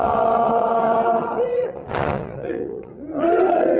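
A group of men chanting a noha in unison, holding a long line, then breaking off for one loud collective slap of hands on chests (matam) about two seconds in; the chanting picks up again near the end.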